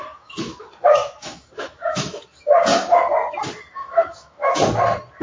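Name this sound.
dog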